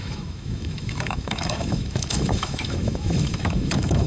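Wind rumbling on the microphone of a kayak, with a string of sharp knocks and clicks from handling on the kayak during a fish fight. The knocks start about a second in, and the loudest comes near the end.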